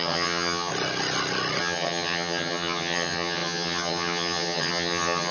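Sewing machine running steadily at speed, its needle stitching through fabric stretched in an embroidery hoop as the hoop is guided freehand.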